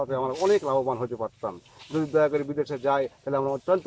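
Only speech: a man talking in Bengali in short phrases with brief pauses.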